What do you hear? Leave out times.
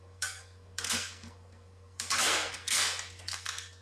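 A paper label being picked and torn off a soft plastic bottle.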